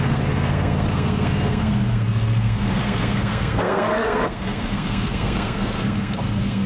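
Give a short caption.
Dodge Durango's engine and road noise heard from inside the cabin while driving slowly in traffic: a steady low hum.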